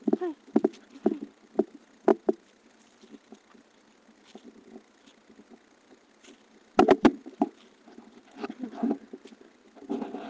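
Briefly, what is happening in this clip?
Phone microphone handling noise as the phone swings in a walker's hand.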